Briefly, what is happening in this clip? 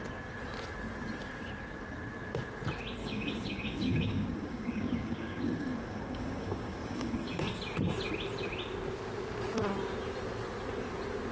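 Honey bees buzzing steadily around an opened nuc box.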